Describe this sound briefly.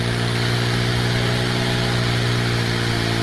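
Clamp-mounted pneumatic drum stirrer running steadily: a low, even mechanical hum with a hiss of air over it.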